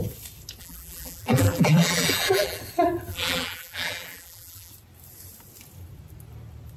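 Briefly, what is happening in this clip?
Water poured from a jug over a head of wet hair, splashing and dripping into a stainless-steel kitchen sink.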